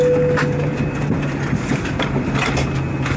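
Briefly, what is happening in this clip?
Airbus A320neo's Pratt & Whitney geared turbofan winding down after shutdown, a low hum sinking slowly in pitch.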